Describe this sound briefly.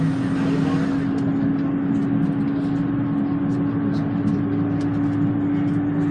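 Bus running at highway speed, heard from inside the cabin: steady engine and road noise with a whine held at one pitch, and light clicking rattles.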